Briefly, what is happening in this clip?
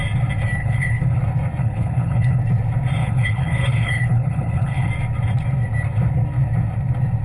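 Jeep engine running at low speed under load as it crawls up a steep, rocky trail: a steady low drone.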